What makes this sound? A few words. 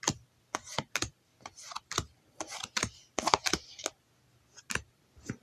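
playing cards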